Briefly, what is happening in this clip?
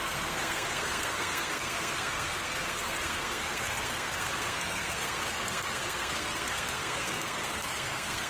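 Heavy rain falling steadily: an even hiss of rain on the surroundings, with the odd sharper drop tick.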